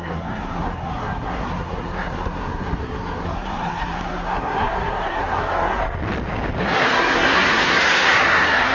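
Propeller aircraft's engines droning steadily, heard inside the cabin. About six and a half seconds in, the jump door is open and a loud rush of wind and propeller noise takes over.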